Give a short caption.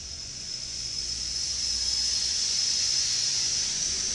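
Freight train's loaded flatcars rolling past.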